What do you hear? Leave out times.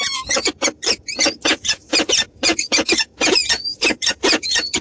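Peregrine falcons calling at the nest scrape: a few drawn-out rising calls.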